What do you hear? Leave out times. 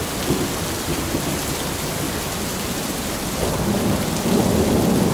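Steady rain falling on the sea, a hiss throughout.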